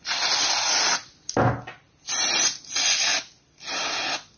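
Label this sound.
spray can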